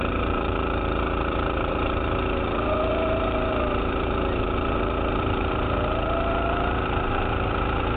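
Go-kart engine running at steady high revs, then dropping off sharply near the end as the throttle is lifted.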